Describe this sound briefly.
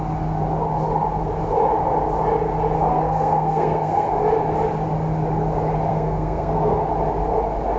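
Inside a moving elevated metro train: the steady running rumble of the train on its rails.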